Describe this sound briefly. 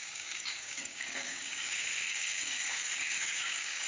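Eggplant pieces sizzling in hot oil in a steel kadai.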